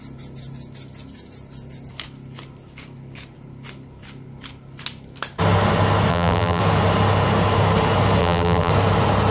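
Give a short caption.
Pepper grinder being twisted over a tray of bread cubes: a fast run of small rasping clicks, thinning to scattered clicks.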